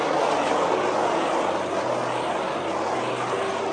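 Handheld blowtorch flame hissing steadily as it is passed over wet acrylic pour paint. Low tones step up and down underneath.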